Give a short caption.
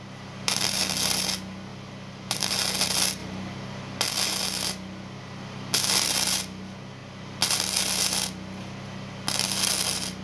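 Gasless flux-core wire welder arcing on thin sheet steel in short stitch welds along a butt joint.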